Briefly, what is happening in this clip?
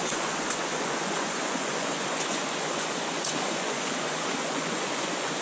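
Small rocky creek running steadily, an even wash of flowing water, with a few light clicks.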